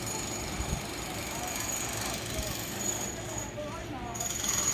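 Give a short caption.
Outdoor ambience: a steady low rumble with faint distant voices.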